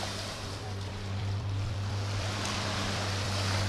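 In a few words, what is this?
waves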